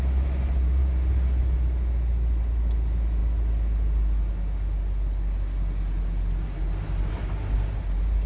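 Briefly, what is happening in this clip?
Truck engine running, heard from inside the cab while driving.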